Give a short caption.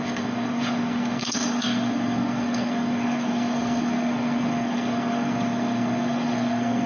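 Scattered metal clicks and knocks of a workpiece being handled and clamped in the machine vise of a bench-top CNC mill, over a steady machine hum.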